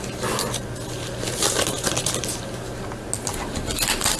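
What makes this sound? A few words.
card pack wrapper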